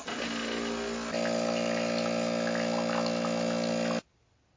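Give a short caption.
Espresso machine with a built-in grinder running in short spells.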